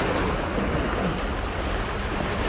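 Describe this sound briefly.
Steady rush of wind and sea wash on the microphone, an even noise with no distinct events.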